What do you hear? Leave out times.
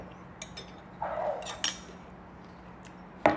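Cutlery clinking against a plate while eating, with a few sharp clicks.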